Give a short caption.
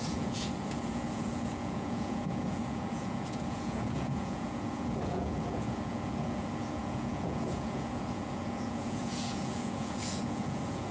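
Interior running noise of a Class 345 electric train travelling at speed: a steady rumble and hum.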